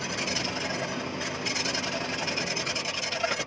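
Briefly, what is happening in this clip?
A hand file rasps along a forged steel knife blade in rapid back-and-forth strokes, filing the blade.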